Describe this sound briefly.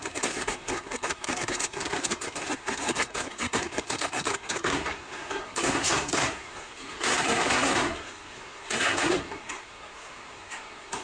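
A 3D-printed rope-spinning gearbox turning, its plastic gears clicking rapidly as it twists printed strands into rope.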